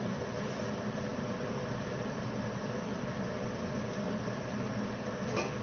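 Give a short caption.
Steady hum of a kitchen range-hood exhaust fan running over the stove.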